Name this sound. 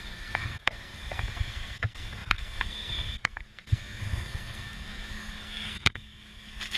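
fire hose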